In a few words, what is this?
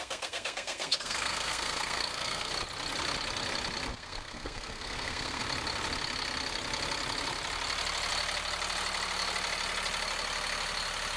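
truck engine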